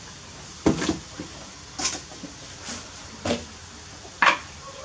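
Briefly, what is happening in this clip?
Kitchen handling clatter: about six separate sharp knocks and clinks of containers and utensils being handled at a stove counter.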